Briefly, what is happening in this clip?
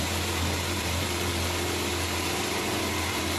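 Corded jigsaw running steadily, its blade sawing along the edge of a plywood board.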